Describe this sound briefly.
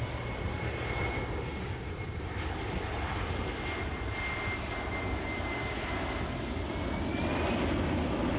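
Boeing C-17 Globemaster III's four Pratt & Whitney F117 turbofans on a slow, gear-down pass close overhead.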